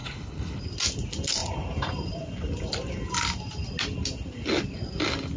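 Close-up eating sounds: a person chewing and smacking her lips, with about half a dozen short sharp clicks and crunches spread through the few seconds.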